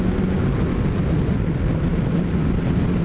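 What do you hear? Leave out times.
Kawasaki ZX12R's inline-four engine running at road speed under a heavy rush of wind over the microphone.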